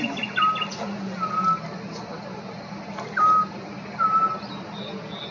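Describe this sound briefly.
Eurasian scops owl calling.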